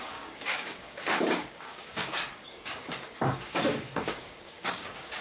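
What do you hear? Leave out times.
A wooden plank being handled and moved about, with footsteps on a wooden floor: a run of irregular knocks, thumps and scrapes.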